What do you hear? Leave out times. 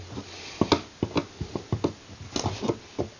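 Small pry bar prying carpet tack strip up off a wood floor: an irregular run of scrapes, creaks and clicks as the strip is worked loose.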